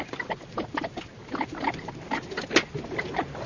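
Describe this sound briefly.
Pen scratching across paper in quick, irregular strokes while drawing lines.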